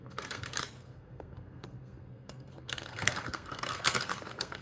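Plastic topping packets crinkling and rustling in the hand in two bouts of handling, as toppings are shaken out of a bag onto a pizza and then a second packet is picked up.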